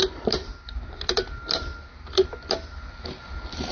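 Circuit breakers in a breaker panel being switched on one after another: a series of about seven sharp clicks over three seconds, energising the hot-plate load of an 80-amp test circuit. A faint steady tone comes in after about a second.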